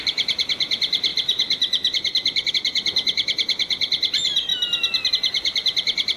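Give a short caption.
Bird calls.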